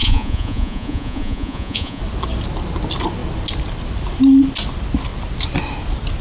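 A person chewing a mouthful of pounded spicy salad eaten by hand, with scattered small wet mouth clicks and a brief low voice sound about four seconds in.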